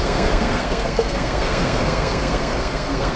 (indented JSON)
{
  "title": "near Pachia Ammos Beach, Samothraki, Griechenland - water cave",
  "date": "2019-06-30 12:00:00",
  "description": "inside a small cavity in the rocks, cliffs near pachia ammos beach samothraki",
  "latitude": "40.39",
  "longitude": "25.59",
  "altitude": "13",
  "timezone": "Europe/Athens"
}